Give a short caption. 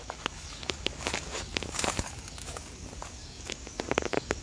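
Footsteps crunching through dry leaf litter and twigs on a wooded floor: irregular crackles and snaps.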